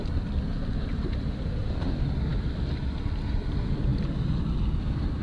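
Wind noise on the microphone out on open water: a steady low rumble with an even hiss above it.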